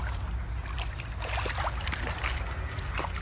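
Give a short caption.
Water sloshing and splashing with scattered small knocks, as people wade and work in shallow pond water, over a steady low rumble.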